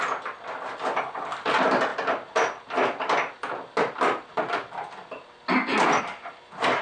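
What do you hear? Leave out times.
Hand tools being handled: irregular clinks, knocks and short rattles throughout.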